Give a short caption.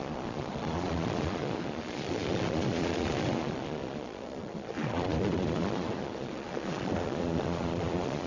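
Wind buffeting the microphone.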